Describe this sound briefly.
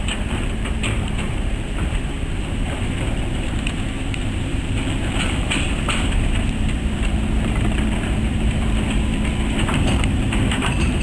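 Goods wagons rolling slowly past on the track, their wheels clicking and clanking over rail joints and points.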